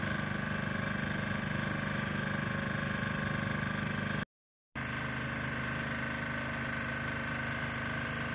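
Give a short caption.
Trailer-mounted asphalt recycling machine running.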